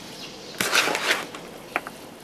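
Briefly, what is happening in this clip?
Small hand trowel scooping loose potting soil out of a plastic basin and spreading it over a planter.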